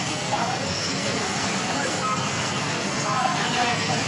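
Steady road traffic noise from a busy city street below a footbridge, with people talking faintly in the background.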